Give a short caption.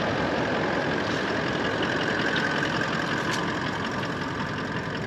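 Toyota LandCruiser 79 Series engine idling steadily.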